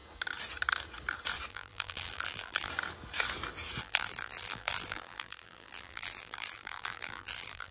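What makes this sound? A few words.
spray can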